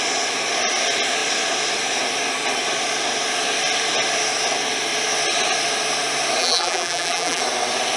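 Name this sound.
angle grinder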